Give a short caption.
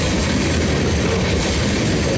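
A freight train of loaded ethanol tank cars rolling past close by: the steel wheels running on the rail make a loud, steady rumble.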